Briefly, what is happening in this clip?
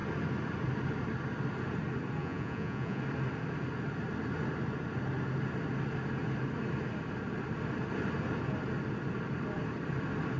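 Jet airliner climbing out after takeoff, heard from inside the cabin: a steady, low rush of engine and airflow noise with a faint high hum.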